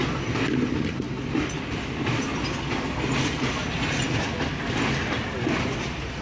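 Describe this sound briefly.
Passenger coaches of a departing train rolling past on the track, a steady rumble with a few sharp clacks at uneven intervals as the wheels cross rail joints.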